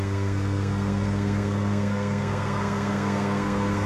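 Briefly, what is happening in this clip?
Exmark Turf Tracer 60-inch walk-behind mower running steadily while cutting grass: its Kohler EFI engine holds an even pitch under the whir of the spinning deck blades.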